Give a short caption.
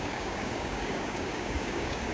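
Steady rushing of a shallow river running over stones.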